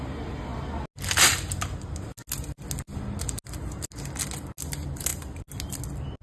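Scissors snipping open plastic candy wrappers, with crisp crinkling and short sharp snips. The loudest is a sharp rip about a second in, and a low steady hum runs underneath.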